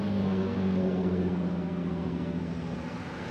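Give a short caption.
A Nissan 350Z's V6 engine running at low revs as the car rolls slowly past.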